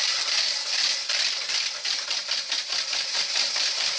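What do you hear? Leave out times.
Electric hand mixer running steadily, its beaters whisking egg yolks and pineapple juice in a plastic bowl with a fast, even rattle, whipping the mixture to a foam.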